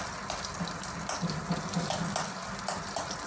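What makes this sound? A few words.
frying pan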